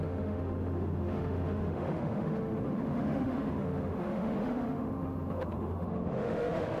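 A loud, steady low rumbling drone with a hum underneath, swelling near the end.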